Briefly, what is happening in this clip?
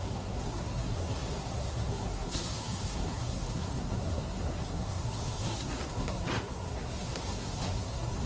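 Skewered eel fillets sizzling and crackling over a charcoal grill, over a steady low rumble.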